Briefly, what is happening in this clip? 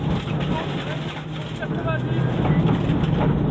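Subaru Impreza N4 rally car's turbocharged flat-four engine heard from inside the cabin at stage pace, its revs climbing and dropping in steps through gear changes, with several short dips in loudness where the car lifts off.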